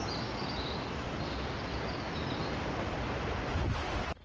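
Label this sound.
wind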